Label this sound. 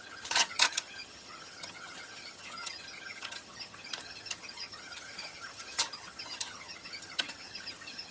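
spring clamp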